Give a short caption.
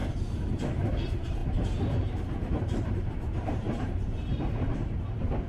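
KRL Commuter Line electric train running on the rails: a steady low rumble with irregular clicking of the wheels over the track.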